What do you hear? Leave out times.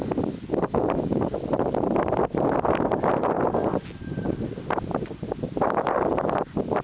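Gusty wind buffeting the microphone.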